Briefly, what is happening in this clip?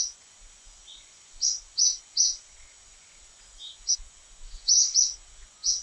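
A bird calling over and over.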